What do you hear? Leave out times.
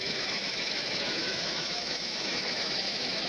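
Steady din of a busy exhibition hall: an even wash of noise with indistinct voices in the background.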